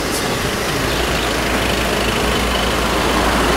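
Street noise of road traffic: a steady low rumble of vehicle engines, growing slightly louder toward the end.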